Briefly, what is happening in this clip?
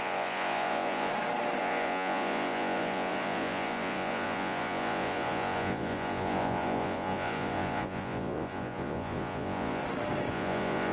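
Airbus Helicopters EC155 B1, a twin-turbine helicopter with a Fenestron tail rotor, coming in to land and hovering onto the pad: a steady turbine whine with a high whistle over the rotor noise.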